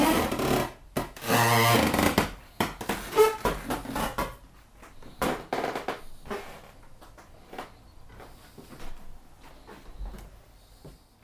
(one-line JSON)
{"title": "St. Gallen (CH), creaking wooden floor, inside", "description": "recorded june 8, 2008. - project: \"hasenbrot - a private sound diary\"", "latitude": "47.43", "longitude": "9.39", "altitude": "669", "timezone": "GMT+1"}